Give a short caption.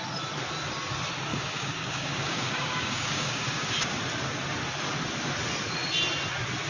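Steady street traffic noise at a road-rail level crossing, with people's voices in the background and a few short tones that may be vehicle horns.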